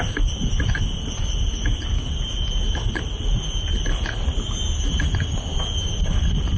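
Footsteps and low wind rumble on the microphone during a walk, under a steady high-pitched drone that runs without a break, with scattered faint ticks.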